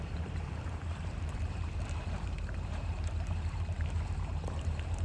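Water lapping against a fishing boat's hull over a steady low hum, with faint scattered ticks from a baitcasting reel being cranked in.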